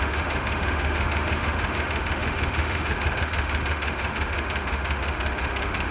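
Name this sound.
locomotive engine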